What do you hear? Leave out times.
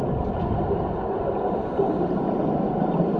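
Underwater sound in a deep diving pool: a steady rushing and gurgling of scuba divers' exhaled bubbles, heard from underwater.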